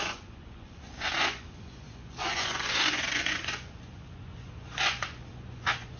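Masking tape being pulled off its roll in three stretches, the longest about a second and a half, as it is wound around a cloth-wrapped jar. Later come a few short crackles as the tape is pressed and smoothed down.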